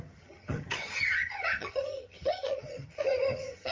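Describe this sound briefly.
Young children laughing in repeated high-pitched bursts, with short low thumps between them.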